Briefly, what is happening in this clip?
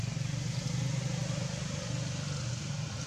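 Low, steady engine rumble of a motor vehicle running nearby, slowly fading.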